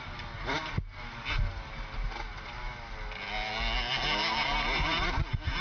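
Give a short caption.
Motocross bike engine heard from the rider's helmet, revving up and dropping back again and again as it is ridden hard round a dirt track, with wind noise and a few sharp knocks from the bike over bumps.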